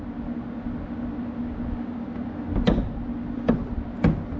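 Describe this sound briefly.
Hood of a John Deere Gator TS knocking and clattering as it is forced down over mounting studs that don't want to go through it: a few sharp knocks.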